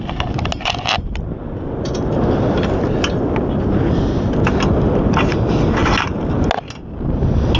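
Wind buffeting the microphone, with scattered sharp metallic clinks and scrapes from climbing hardware against a steel lattice tower. The sound cuts off suddenly near the end.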